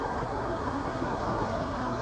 Neckarwestheim, Deutschland - LEHAR
Frachtschiff LEHAR auf dem Neckar - Talwärts
PCM-D50